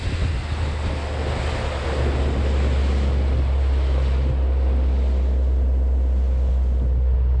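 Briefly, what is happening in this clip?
Small boat's motor running under way, with wind buffeting the microphone and water rushing past the hull.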